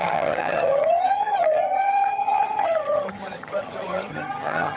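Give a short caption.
Men's voices shouting and calling out across a rugby pitch, with several loud drawn-out calls.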